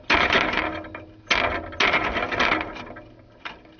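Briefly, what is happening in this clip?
A blue jay on a wire-coil peanut feeder, jostling it as it grabs peanuts in the shell.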